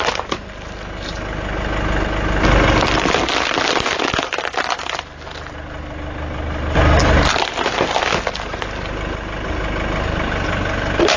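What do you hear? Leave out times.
A car tyre rolling slowly over brittle objects and crushing them.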